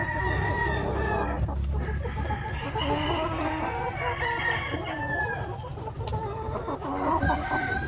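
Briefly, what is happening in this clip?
Chickens clucking and calling continuously, several calls overlapping.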